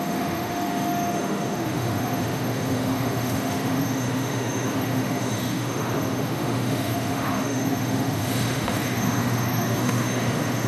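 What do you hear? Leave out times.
Canister vacuum cleaner running steadily as its wand is worked over carpet: an even rushing of air with a steady motor whine and a few faint clicks.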